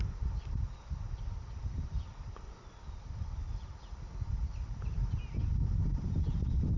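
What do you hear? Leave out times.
Summer outdoor ambience.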